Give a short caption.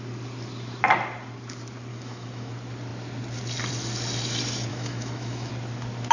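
Dry, granular brine blend poured from a glass jar into a stainless steel measuring cup, a grainy hissing patter in stretches with small clicks, over a steady low hum.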